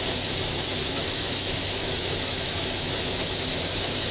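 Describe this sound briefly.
International Harvester 1460 Axial-Flow combine running steadily while harvesting corn: engine, threshing rotor and corn head making a constant mechanical din with a low hum.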